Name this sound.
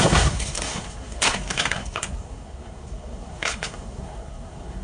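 footsteps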